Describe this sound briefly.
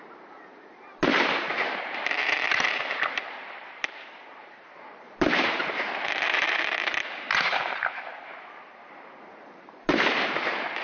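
Aerial firework shells bursting.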